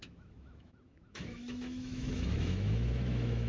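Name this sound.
welder engine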